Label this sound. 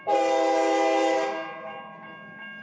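train horn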